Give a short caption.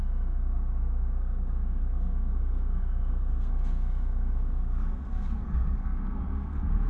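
Steady running of a Solaris Urbino 15 III city bus's DAF PR228U1 9.2-litre diesel engine, heard from inside the passenger cabin as a low hum with steady tones above it and a few short clicks and knocks.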